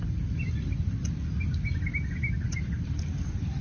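A handful of faint, short, high chirping calls in quick succession about halfway through, over a steady low rumble.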